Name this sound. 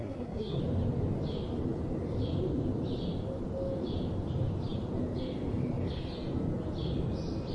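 bird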